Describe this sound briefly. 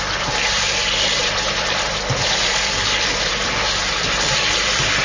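Chicken pieces sizzling as they fry in a wok, with a spatula stirring and knocking against the pan.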